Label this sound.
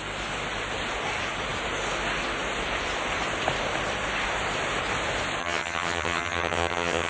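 rain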